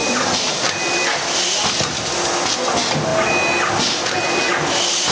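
Four-lane high-speed automatic packing machine running: a steady, loud mechanical clatter with rapid clicks, and short high-pitched squeaks that come back every second or so.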